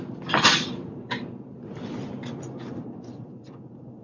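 Kitchen knife cutting radish on a wooden cutting board: one sharp knock less than a second in, a lighter knock shortly after, then a few faint ticks of the blade and pieces on the board.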